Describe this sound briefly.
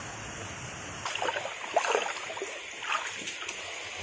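Hands splashing and scooping water in a shallow stream.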